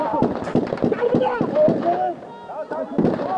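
Several voices shouting over one another amid a rapid, irregular series of sharp bangs, like gunfire or firecrackers. It all dies away near the end.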